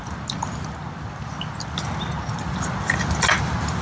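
A cougar licking and chewing a treat off the end of a wooden feeding stick: faint wet mouth and chewing sounds with scattered small clicks. There is one sharper click about three and a half seconds in.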